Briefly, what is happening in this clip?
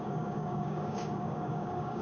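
A steady machine-like hum with a faint constant whine, like a fan or appliance running in a small tiled room.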